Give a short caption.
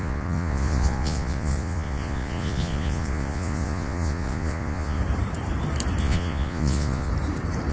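Outdoor woodland ambience.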